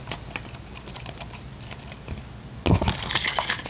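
Paper slips rustling and crinkling as a hand stirs them around in a small plastic tub, with a louder thump about three seconds in.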